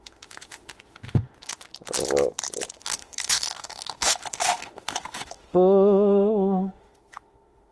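Foil wrapper of a trading-card pack crinkling and tearing open as the cards are pulled out, a run of quick crackles and snaps. About five and a half seconds in, a steady hummed note is held for about a second.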